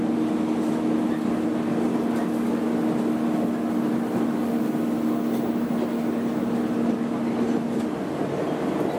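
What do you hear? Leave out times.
Onboard a JR 115 series motor car running along the line: the steady hum of its MT54 traction motors and gearing over the rumble of wheels on rail.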